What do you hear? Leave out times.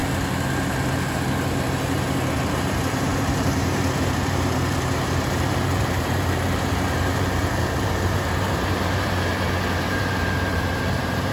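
New Holland TX64 combine harvester's diesel engine running steadily at low speed.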